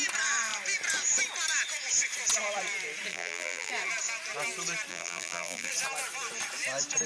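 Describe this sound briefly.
Several people talking over one another, with spoons and lids clinking against metal pots and plates as food is served.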